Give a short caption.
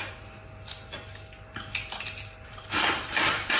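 Light tabletop clatter of plastic drinking straws and cups: scattered clicks.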